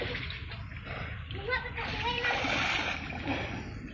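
Water splashing from a person swimming, with a short voice heard about halfway through.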